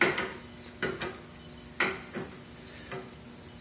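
Sharp metallic clicks and knocks from a homemade chassis's steering linkage being worked by hand, about six spread unevenly over four seconds.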